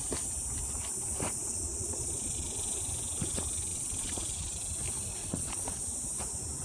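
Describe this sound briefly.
Steady high-pitched chorus of insects.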